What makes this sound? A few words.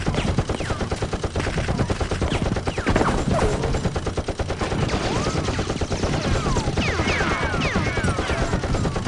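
gunfire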